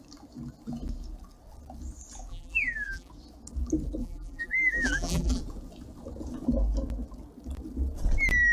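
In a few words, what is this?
starling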